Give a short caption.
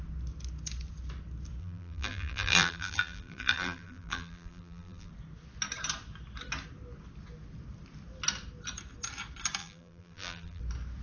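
Steel parts clinking and knocking as a quick clamp and its bolts are fitted to a Di-Acro #2 bender.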